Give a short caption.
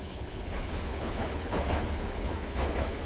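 Nose Electric Railway 5100-series resistor-controlled electric train running, heard aboard: a heavy rumble with wheels clicking over rail joints, and a motor whine that falls steadily in pitch as the train slows.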